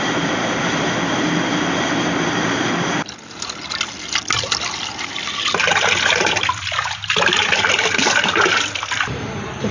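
Water splashing as someone washes soap off her face by hand, after a few seconds of a steady hiss.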